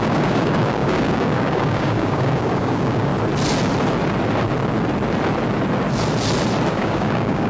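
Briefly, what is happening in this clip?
Thunderstorm thunder rumbling continuously and loud.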